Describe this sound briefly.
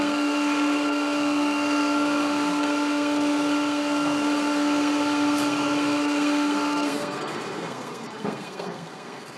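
Pak-Mor rear-loading recycling truck running with a steady, loud hum from its engine and hydraulics while recyclables are tipped into the hopper, with repeated clattering knocks of carts and material in the first part.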